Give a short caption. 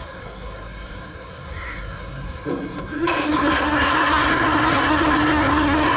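A Class 66 diesel freight locomotive, with its two-stroke V12 engine, runs past light engine.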